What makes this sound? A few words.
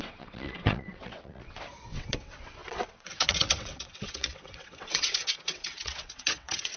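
knocks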